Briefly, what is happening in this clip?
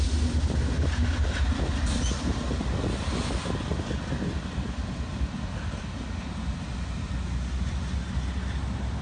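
Several Norfolk Southern diesel locomotives running past, their engines a steady low rumble.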